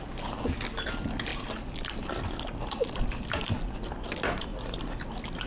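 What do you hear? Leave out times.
Three people eating fuchka (pani puri) fast.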